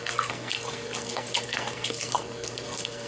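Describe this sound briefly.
Close-miked chewing and mouth sounds of a man eating syrupy banana nut pancakes: irregular wet smacks and clicks, over a faint steady hum.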